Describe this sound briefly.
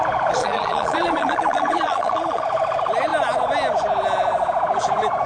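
Emergency vehicle siren sounding continuously with a very rapid warble, over voices of people in the street.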